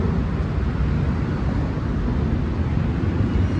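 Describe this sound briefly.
Outdoor ambience.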